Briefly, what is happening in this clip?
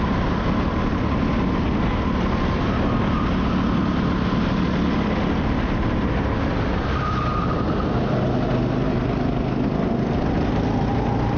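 Go-kart engine heard from the driver's seat, running hard through a lap, its pitch rising and falling with the throttle through the corners and straights.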